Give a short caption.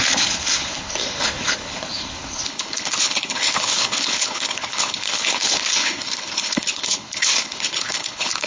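Scissors snipping through paper in short runs of small cuts, cutting out a traced circle.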